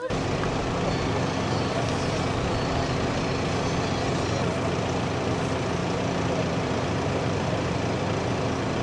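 A woman wailing briefly at the start, then a truck engine running steadily at idle, an even mechanical drone that cuts off shortly before the end.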